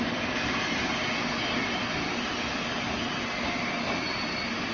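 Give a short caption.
Train rolling slowly along the platform.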